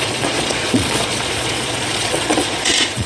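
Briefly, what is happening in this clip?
Boiled peanut shells being cracked and handled: a few sharp clicks and cracks.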